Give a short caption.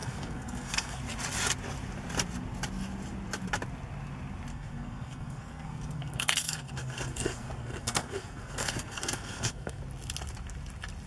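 Close-up eating sounds from a foil-wrapped burrito: sharp crinkles and clicks of the aluminium foil, with biting and chewing.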